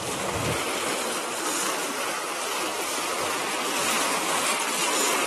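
Sea waves washing against a rocky shoreline: a steady rush of surf.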